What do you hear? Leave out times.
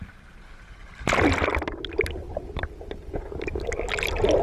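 Shallow sea surf sloshing and splashing against a camera at the waterline, with muffled churning and bubbling while it is under water.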